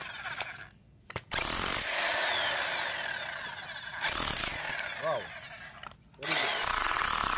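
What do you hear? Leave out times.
Bosch GSH500 Gen 2 electric demolition hammer (1,100 W) hammering in three long runs with short pauses between.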